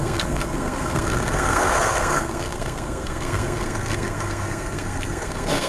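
A car on the move: a steady rumble of engine and road noise, with a few faint clicks.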